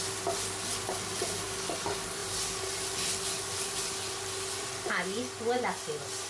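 Wooden spoon stirring and scraping onions and grated coconut in a non-stick pot, with a light sizzle of frying and a few knocks of the spoon against the pan. A steady hum runs underneath.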